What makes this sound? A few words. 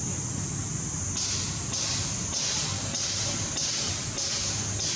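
insects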